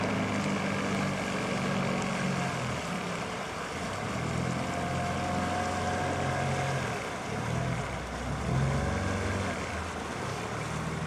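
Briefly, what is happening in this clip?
Honda 8 hp four-stroke outboard motor driving a small fishing boat under way, a steady engine drone whose pitch rises and falls several times.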